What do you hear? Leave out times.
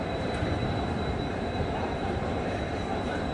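Passenger train running along the platform, a steady rumble with a thin high whine.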